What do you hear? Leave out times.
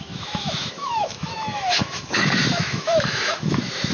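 Dogue de Bordeaux x Neapolitan mastiff puppy whimpering in short, high, mostly falling whines while being handled.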